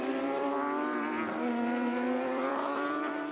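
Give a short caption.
Racing motorcycle engines running hard as the bikes pass through a corner, several engine notes overlapping.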